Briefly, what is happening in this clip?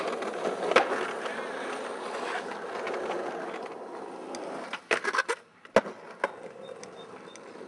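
Skateboard wheels rolling on asphalt.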